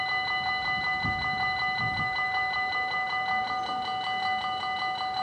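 Level crossing warning bell ringing in rapid, even strokes on a steady set of tones while the barriers come down, the signal that a train is approaching and the crossing is closing. A low rumble is heard in the first couple of seconds.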